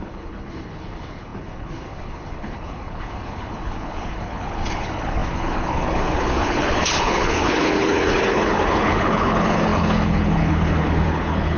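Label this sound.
heavy vehicle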